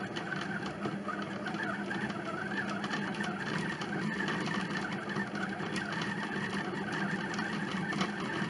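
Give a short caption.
Monsieur Cuisine Connect kitchen machine's motor kneading bread dough in its knead programme, a steady mechanical running sound.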